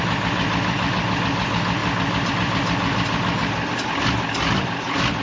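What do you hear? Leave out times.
Truck diesel engine running at a steady idle, with a fast, even low pulse and a clattery tone.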